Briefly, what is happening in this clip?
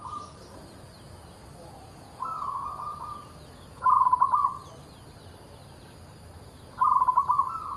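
Zebra dove (local perkutut) singing.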